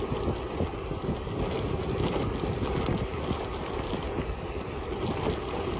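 Wind buffeting the microphone over bicycle tyres rolling on a gravel road, with many small crackles and ticks from loose stones under the wheels.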